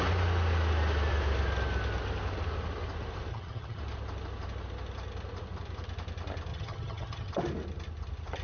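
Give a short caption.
Rima 36 portable band sawmill running, its engine steady under a dense high hiss as the blade cuts through a white ash log.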